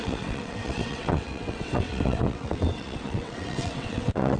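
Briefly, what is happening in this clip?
Freight train cars rolling past at close range, wheels knocking over the rails with faint, wavering wheel squeal.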